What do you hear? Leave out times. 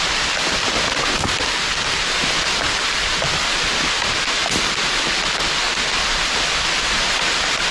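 Steady heavy rain.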